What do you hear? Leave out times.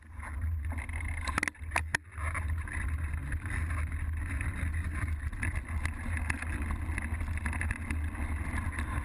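Mountain bike riding downhill on a dirt and rock trail: knobby tyres rolling over dirt and stones and the bike rattling, under a steady low rumble of wind buffeting the bike-mounted camera.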